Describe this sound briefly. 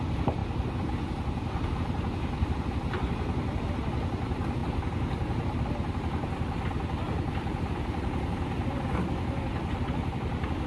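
A concrete mixer's engine running steadily.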